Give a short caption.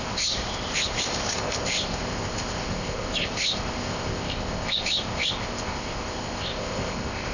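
Small birds at a seed feeder.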